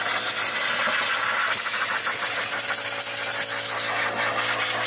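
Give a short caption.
A machine motor running with a steady low hum.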